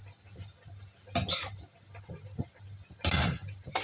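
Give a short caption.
A long steel spoon scraping and knocking against a steel kadhai and a ceramic bowl as thick chutney is scooped out: irregular clinks and scrapes.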